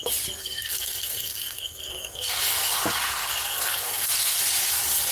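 Beaten egg sizzling in oil on a hot iron griddle. The sizzle starts about halfway through as the egg goes onto the pan and gets louder near the end.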